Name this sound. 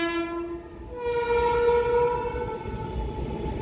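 freight train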